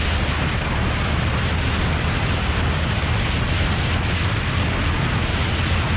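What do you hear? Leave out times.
Royal Enfield Classic 350's single-cylinder engine running steadily at high highway speed on a top-speed run, largely buried under loud, steady wind noise on the microphone.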